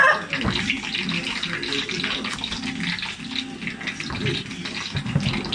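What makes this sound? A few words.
rooster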